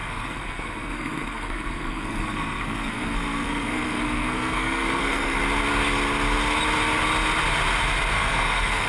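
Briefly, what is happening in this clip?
Kawasaki KX500 dirt bike's 500 cc single-cylinder two-stroke engine running under way, heard from a helmet-mounted camera, with a steady rushing noise of wind and tyres on gravel.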